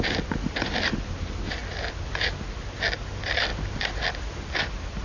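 Rewind knob of a Leica III being turned by hand, rewinding the film into its cartridge: a run of short scratchy clicks, a few per second and unevenly spaced.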